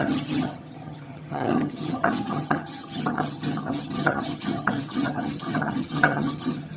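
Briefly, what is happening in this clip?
Sil-batta grinding stone in use: a hand-held stone rubbed back and forth over a textured stone slab, crushing dried red chillies, cumin, garlic and ginger into masala, with a gritty stone-on-stone scrape and crunch.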